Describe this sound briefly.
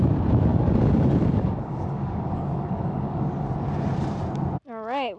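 Wind buffeting the microphone and road noise from a moving car.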